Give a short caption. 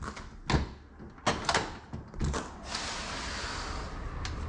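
A few sharp knocks and clunks, like a sliding door being handled and opened.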